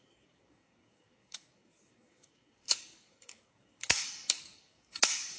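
Sharp clicks and knocks of small hard objects being handled and set down on a tabletop: one about a second in, then a quicker run of them over the last three seconds.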